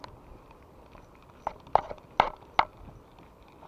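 Handling noise from a spinning rod and reel during the retrieve: four sharp clicks or knocks in quick succession over about a second near the middle, against a faint background.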